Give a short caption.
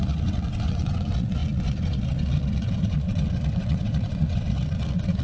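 A 540-cubic-inch, 700 hp big-block V8 in a 1989 28-foot Warlock powerboat runs steadily on a garden hose, with a deep exhaust rumble that stays even and does not rev. Cooling water splashes out of the transom exhaust outlets.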